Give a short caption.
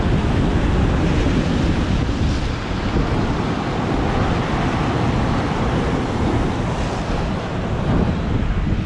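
Wind buffeting the microphone, with waves washing against the rocky shoreline; the noise is steady and rumbling, with a few brief swells as waves break.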